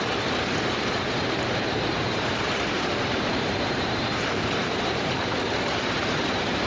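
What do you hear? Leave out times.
Steady rushing noise of a large indoor swimming pool hall, from the air handling and the moving water.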